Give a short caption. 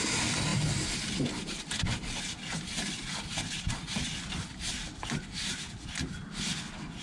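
A man breathing hard while threading a new transmission filter on by hand, with rubbing, light knocks and a few louder low rumbles.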